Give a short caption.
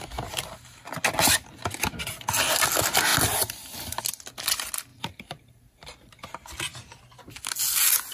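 Shrink-wrapped cardboard blaster box of trading cards being torn open and its foil card packs handled: irregular crinkling, rustling and tearing, with a few sharp clicks.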